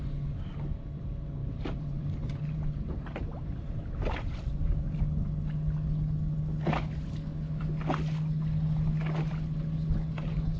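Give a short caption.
Bass boat's bow-mounted electric trolling motor humming steadily.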